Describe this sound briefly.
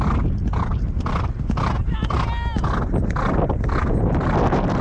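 Thoroughbred horse galloping cross-country, heard from a helmet camera with heavy wind rumbling on the microphone.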